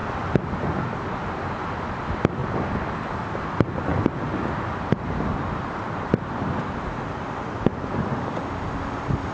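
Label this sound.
fireworks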